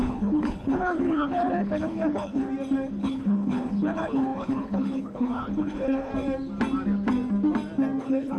Yusef Ugutu plays the netiti at Kisumu Airport. Kenya, Kisumu, netiti, Ugutu, Siaya, Africa, Kenya
Kisumu, Kenya